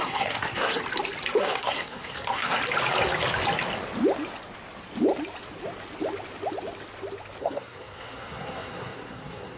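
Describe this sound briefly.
Water bubbling and gurgling: a run of short bubble blips.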